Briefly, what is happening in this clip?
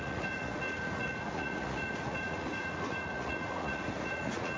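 A loaded freight train's covered hoppers and tank cars rolling past close by: a steady, unbroken rumble and rattle of wheels on rail. Thin steady high-pitched tones ring over it.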